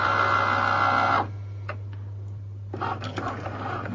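A Cricut cutting machine's motors give a steady whine as it feeds the mat and moves the pen carriage, stopping about one and a half seconds in. After a short lull, clicks and brief motor runs start again near the end.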